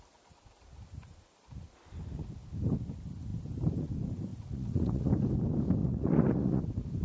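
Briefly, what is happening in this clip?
Footsteps of hikers through tussock grass under a heavy low rumble on the microphone.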